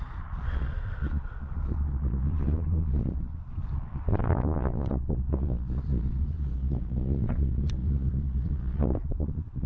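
Wind buffeting the microphone, a steady low rumble, with scattered short rustles and knocks.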